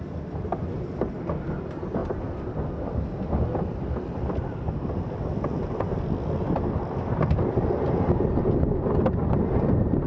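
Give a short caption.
Wooden roller coaster train rolling along its wooden track, its wheels rumbling and clattering.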